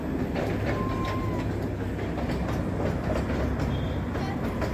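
Darjeeling Himalayan Railway narrow-gauge passenger coaches rolling past, wheels clacking over the rail joints over a steady rumble.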